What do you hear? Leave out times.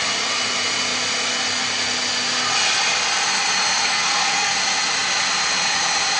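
Einhell TC-BS 8038 800 W belt sander running steadily while a 3 mm steel blade is ground against its moving belt to form an edge. A high whine in the noise steps up and down in pitch several times.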